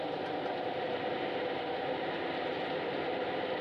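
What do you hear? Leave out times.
Bus engine and road noise heard from inside the passenger cabin, with a steady whine.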